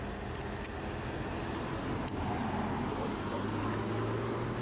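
A car driving past on the road close by, its engine and tyres getting louder about halfway through.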